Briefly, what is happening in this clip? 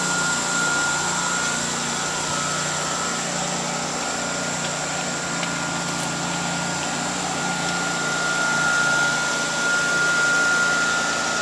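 Steady outdoor background noise: a low hum and hiss with a thin, steady high-pitched tone that swells a little and fades at times.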